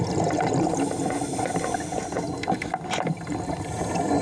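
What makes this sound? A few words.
scuba bubbles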